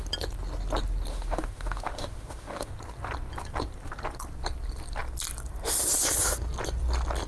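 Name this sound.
chewing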